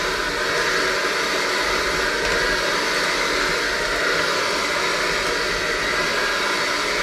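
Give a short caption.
Electric hand mixer running steadily, its beaters working a thick, crumbly dough in a stainless steel bowl.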